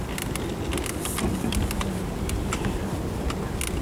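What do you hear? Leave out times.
Scattered light clicks and knocks of hands handling a pair of airsoft rifles and their mount on a homemade twin-gun rig.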